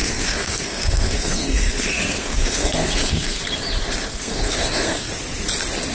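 Footsteps crunching on dry fallen leaves on a forest trail, in short irregular crackles, with faint bird calls behind.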